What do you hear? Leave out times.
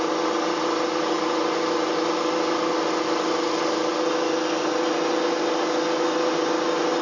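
Milling machine running steadily with a small end mill taking a light 0.1 mm pass across the damaged jaw end of a lathe parting blade. A steady hum with two clear tones.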